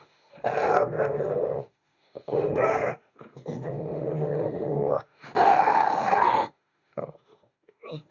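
Dog growling in play while being roughhoused by hand: four long growls in a row, then a couple of short sounds near the end.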